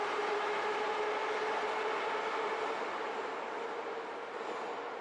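Metro train pulling out along the far track of the station: a steady rumble with a motor whine, slowly fading from about halfway through as it moves away into the tunnel.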